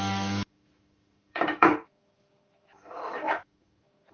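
A rotary tool spinning a felt polishing wheel runs steadily with a hum, then cuts off abruptly in the first second. A metal cuff bracelet then knocks twice on a wooden workbench and scrapes across it twice, each scrape swelling louder.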